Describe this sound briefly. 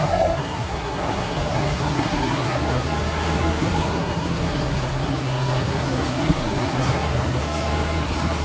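Mercedes-Benz O405G articulated bus running, heard from inside the passenger cabin: a steady low drone from its OM 447 hLA diesel engine that shifts in pitch several times, with a fainter whine from the ZF Ecomat automatic gearbox.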